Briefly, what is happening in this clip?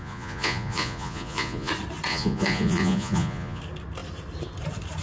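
Steel spoon scraping and tapping a steel plate while grated jaggery is pushed off it into a steel pan.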